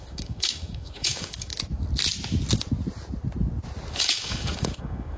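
A dry dead branch being snapped by hand into pieces: about six sharp cracks, unevenly spaced.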